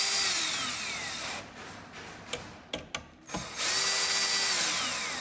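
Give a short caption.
Cordless drill driving bolts into a wooden chair frame in two runs: each time the motor whine rises as it spins up, holds, and falls away as it slows, with a few clicks between the runs. The bolts are only being snugged, not fully tightened.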